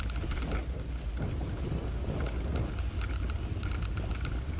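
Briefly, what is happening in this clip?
Bicycle being ridden, heard from the rider: a steady low rumble of wind on the microphone and tyres on the path.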